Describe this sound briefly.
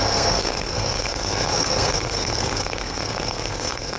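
Car driving along a snow-covered road, heard from inside the cabin: a low steady road and engine rumble with many small crackles from the tyres on snow, over a steady high-pitched hiss.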